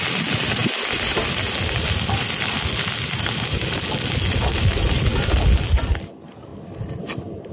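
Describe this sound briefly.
Diced fat frying in a wide steel pan over a wood fire: a dense, steady sizzle with small crackles.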